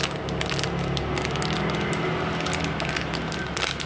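Crinkling of a clear plastic bag and soft handling noise as a small foam squishy toy is squeezed in the hands, in many quick, irregular crackles. A steady low hum runs underneath.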